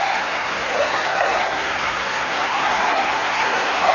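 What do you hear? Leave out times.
Audience applauding steadily, with a few voices calling out over the clapping. The soundtrack is played backwards.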